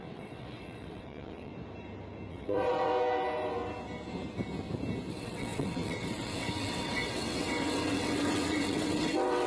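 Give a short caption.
BNSF diesel freight locomotives passing close, sounding the horn.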